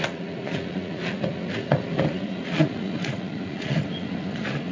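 Manual handheld can opener being cranked around the lid of a tin of coconut milk, its gear and cutting wheel clicking about twice a second as it cuts, over a steady low hum.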